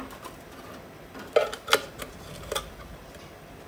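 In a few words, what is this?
LED board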